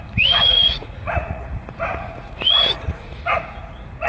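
A dog barking in a string of short yaps, about one every second. Twice, about half a second in and near the three-second mark, it gives a high, rising yelp that is the loudest sound.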